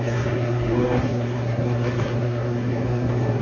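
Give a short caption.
Steady low mechanical hum of a household appliance or fan running.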